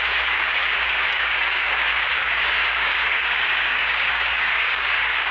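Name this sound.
applause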